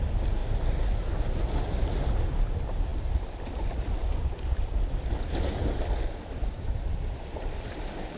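Wind buffeting the microphone in a heavy low rumble, with small waves splashing against the stones of a rock jetty.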